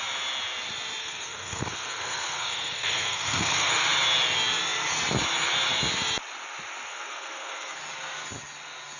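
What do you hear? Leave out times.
Angle grinder with an abrasive disc grinding the edge of a granite tile to shape a bevelled stair-nosing edge: a steady motor whine over gritty grinding noise.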